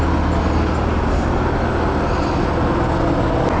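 An engine running steadily at idle, an even low drone that cuts off abruptly near the end.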